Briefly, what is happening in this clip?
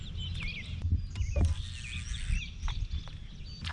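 Small birds chirping and singing over a low rumble, with a few sharp knocks.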